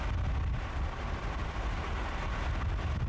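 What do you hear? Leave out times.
Car driving through heavy rain: steady road and engine noise with rain on the vehicle.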